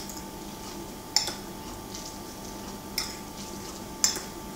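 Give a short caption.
A metal fork lightly clinking and tapping against a ceramic bowl while stirring and lifting instant noodles: half a dozen faint ticks, two of them a little louder, over a quiet steady hum.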